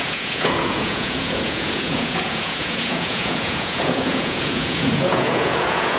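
Steady hiss of running water from the taps at fish-filleting tables.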